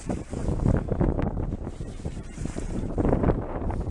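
Wind buffeting the microphone in irregular gusts, over water washing along the hull of a boat at sea.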